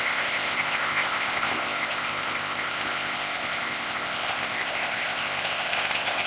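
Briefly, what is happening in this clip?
The Kubota diesel engine of a Ditch Witch SK650 mini skid steer runs steadily while the machine is worked.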